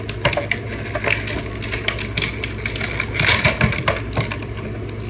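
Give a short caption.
Plastic action-figure packaging being handled: a plastic tray and cardboard box crinkling and clicking in irregular bursts as small accessory hands are pried out.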